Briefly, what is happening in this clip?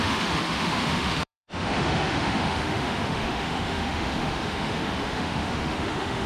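Waterfall's rushing water.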